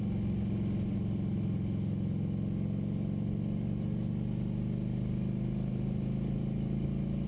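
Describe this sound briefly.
Motorcycle engine running under way.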